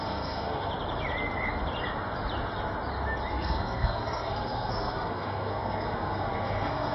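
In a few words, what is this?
birds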